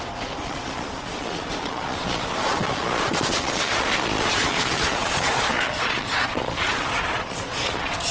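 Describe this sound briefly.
Camera handling noise and rustling movement.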